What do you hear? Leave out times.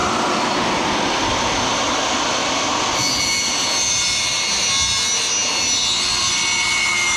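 Table saw running continuously, its blade cutting through laminate flooring planks.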